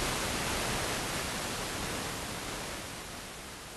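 Steady hiss of room tone and recording noise with no distinct event, slowly fading in level.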